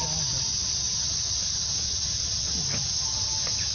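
Steady high-pitched drone of an insect chorus, with a few short falling chirps near the end.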